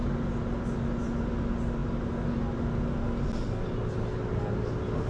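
Interior ride noise of an Irizar ie tram electric bus under way: a steady road and drive hum. A tone in the hum changes pitch about two-thirds of the way through.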